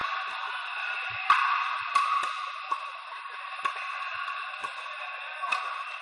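Pickleball paddles striking the hard plastic ball: about seven sharp pops at irregular intervals, some from the near court and some from neighbouring courts. Under them runs the steady din of a large indoor court hall.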